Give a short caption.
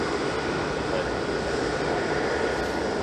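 Boeing 787-9's Rolls-Royce Trent 1000 turbofans running steadily with the airliner held on the runway: an even rush with a thin high whine.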